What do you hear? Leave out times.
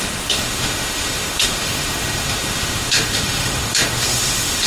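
Metal spatula clinking and tapping on a large flat tawa griddle: a handful of sharp metallic clinks at uneven intervals.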